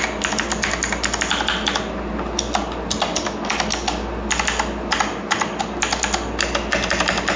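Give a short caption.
Typing on a Redragon K586 Brahma mechanical keyboard with Outemu Blue clicky switches: rapid key clicks in runs, with a couple of brief pauses.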